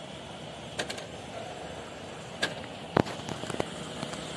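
A few sharp knocks and clicks as fruit is handled on a metal roadside fruit cart, the loudest about three seconds in, over a steady background hum of passing traffic.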